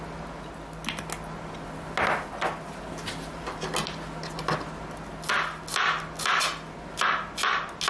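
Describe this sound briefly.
Chef's knife slicing garlic cloves on a cutting board.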